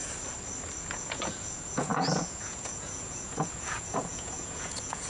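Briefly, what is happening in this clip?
Insects chirping steadily in a high, evenly pulsing trill, with a few light taps and knocks from knife work on spring onions.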